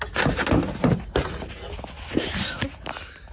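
Handling noise from an inkjet ink cartridge and the open printer. A cluster of sharp plastic clicks and knocks comes about half a second in, followed by rustling and a few lighter clicks.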